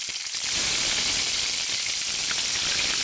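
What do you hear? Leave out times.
Boiled eggs frying in hot oil.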